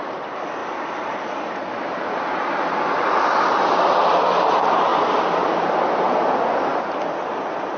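EPL2T electric multiple unit moving along the track, a steady rumbling noise of wheels and running gear that swells to its loudest about three and a half to four and a half seconds in, then fades.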